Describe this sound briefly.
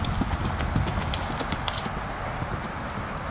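Hoofbeats of a ridden horse on grass and dirt, a quick irregular patter of thuds that is clearest early on and grows fainter as the horse moves away.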